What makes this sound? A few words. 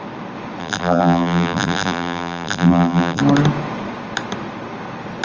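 computer keyboard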